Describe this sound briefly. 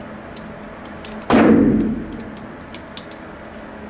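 Colt M1911A1 pistol firing .45 ACP rounds, about twenty shots, singly and in quick pairs and triples. Each shot is sharp and leaves a short echoing tail off the walls of the indoor range.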